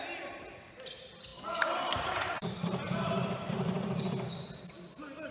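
A basketball bouncing on a hardwood gym floor and sneakers squeaking, with players' voices shouting in the middle, echoing in a large hall.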